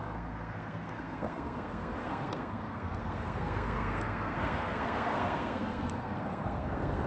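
Road traffic: a car passing on the street, its tyre and engine noise swelling to a peak about halfway through and easing off again.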